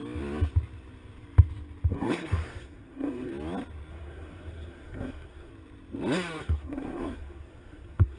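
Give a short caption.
A KTM 85 SX two-stroke single-cylinder dirt bike engine with a big bore kit, ridden hard off-road. It revs up and down again and again, the pitch climbing through each gear and dropping off. Frequent sharp knocks and clatter come from the bike over the rough trail.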